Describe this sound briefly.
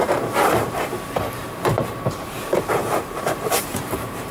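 A stainless steel speaker cover in its plastic protective film being handled and fitted against plastic door trim: scattered light taps, clicks and rubbing.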